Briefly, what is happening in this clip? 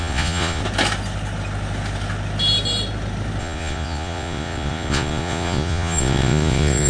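Doosan DX55 mini excavator's diesel engine running steadily as it drives up steel ramps onto a flatbed truck, with repeated clanks and knocks of its tracks on the ramps and bed.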